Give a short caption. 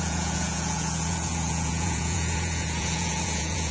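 Diesel engine of a heavy Chinese tractor truck running at low, steady revs as it crawls forward hauling a long low-bed trailer, growing louder as it comes closer.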